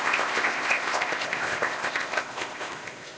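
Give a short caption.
Congregation and choir applauding, many hands clapping together.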